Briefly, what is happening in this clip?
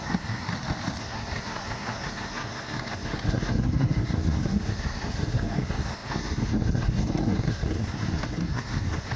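Tractor engine running steadily under load, driving a Bunning Lowlander 150 HD muck spreader whose sludge-cake augers are flinging out biosolids, a dense continuous machine noise.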